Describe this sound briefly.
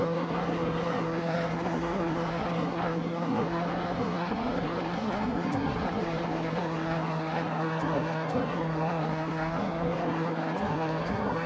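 Kawasaki SX-R 1500 stand-up jet ski's engine running under way over a steady rushing noise.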